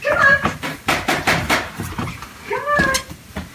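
A baby's short squealing vocalizations, one near the start and another about three seconds in, with soft slaps of her palms on a hardwood floor as she crawls in between.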